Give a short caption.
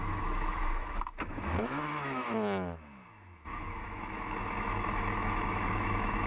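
Motorcycle engine running while riding, with road and wind noise.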